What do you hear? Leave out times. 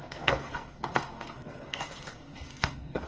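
Handling and tearing of trading-card packaging: a hockey card box being opened and its packs pulled out and ripped open, heard as a run of short, sharp crinkles and rips of uneven loudness.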